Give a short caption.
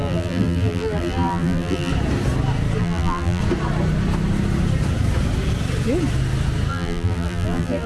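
Motor vehicle engine running close by, a loud steady low drone, with faint background voices.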